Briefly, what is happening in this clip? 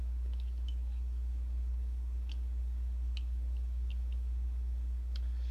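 Steady low electrical hum, with scattered light clicks of a thin stirring stick against a ceramic coffee mug.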